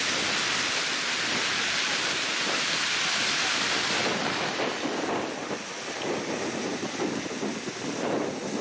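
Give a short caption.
A wheat field burning: a steady rushing noise of the fire and wind on the microphone, with a few faint voices calling now and then.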